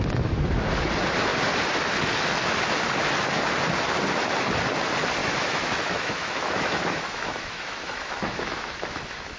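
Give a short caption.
Quarry production blast.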